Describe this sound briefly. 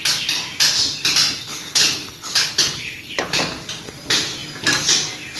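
Steel kadai of coconut-milk chicken curry on the stove.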